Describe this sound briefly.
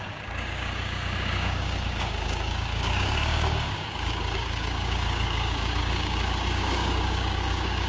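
68-horsepower John Deere diesel tractor engine running under load as it moves through brush, its note rising and falling a few times as the load changes.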